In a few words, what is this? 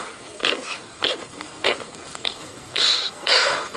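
noise bursts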